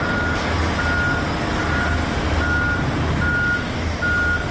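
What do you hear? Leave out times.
Steady low rumble of jet aircraft taxiing at an airport, an Airbus A330-343 among them.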